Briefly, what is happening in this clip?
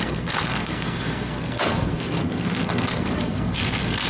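Parchment paper rustling and crinkling as roll cakes are wrapped and rolled with a wooden rolling pin, with several sharp knocks of wood and cake rolls against the work table, over a steady low hum.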